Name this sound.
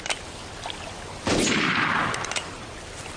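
revolver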